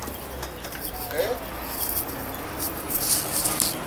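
Steady low background noise with a brief faint voice about one and a half seconds in and a single sharp click near the end.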